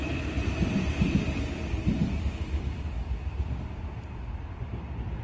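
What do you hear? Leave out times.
Seoul Subway Line 4 electric train pulling out of the platform. Its inverter-driven traction motors whine in several tones that climb in pitch as it gathers speed.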